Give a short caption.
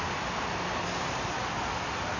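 Steady noise on an underground metro platform as an MTR M-Train runs through the station without stopping.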